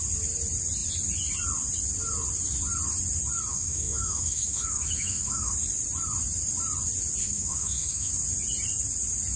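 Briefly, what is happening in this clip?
Outdoor nature ambience: birds calling.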